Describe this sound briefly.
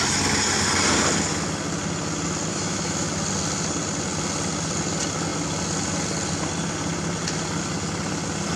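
Komatsu PC200 hydraulic excavator's diesel engine running steadily as it digs, with a few short knocks of the bucket against rock.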